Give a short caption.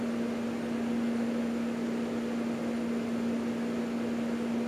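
A steady, unchanging hum with a faint hiss behind it, from an appliance or mains equipment in the room; no machine stitching is heard.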